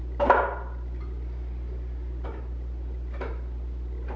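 Frozen banana being broken into pieces by hand and dropped into a blender jar: four sharp knocks about a second apart, the first, about half a second in, the loudest.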